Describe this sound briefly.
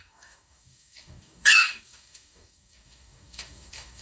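Shiba Inu puppy yapping.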